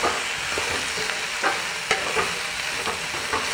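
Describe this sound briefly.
Chopped okra and tomato sizzling in a hot frying pan while a metal spatula stirs them.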